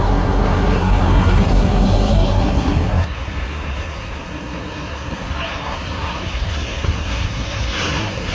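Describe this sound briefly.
Aircraft and road traffic noise at an airport perimeter.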